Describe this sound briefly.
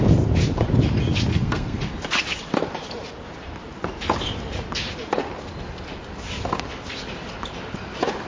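Tennis ball bouncing on a hard court and being struck by rackets: short sharp pops at irregular intervals.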